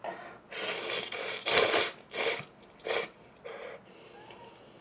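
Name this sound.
eating noodles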